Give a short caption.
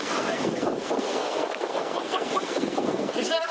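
Surf washing and breaking around a small fishing boat as it heads out through the waves, with wind buffeting the microphone.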